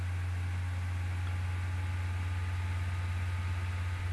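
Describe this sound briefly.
Steady low-pitched hum with a faint hiss, unchanging throughout: background noise of the recording setup while nobody speaks.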